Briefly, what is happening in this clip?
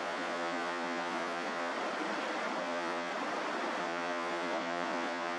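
Fast-flowing stream rushing over rocks and down a small waterfall: steady white-water noise.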